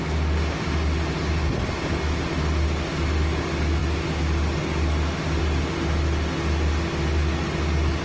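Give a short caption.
A large engine running steadily.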